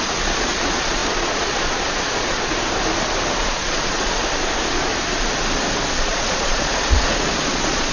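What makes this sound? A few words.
waterfall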